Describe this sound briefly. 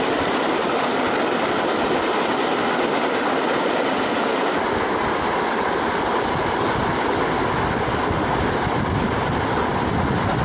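Shallow rocky river running over small cascades: a steady rush of flowing water.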